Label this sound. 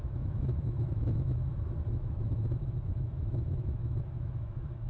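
ambient rumble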